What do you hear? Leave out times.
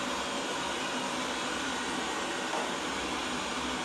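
Xiaomi Mi Robot Vacuum Mop 2S robot vacuum running: a steady whir from its suction fan with a faint steady hum tone through it, and a few light ticks.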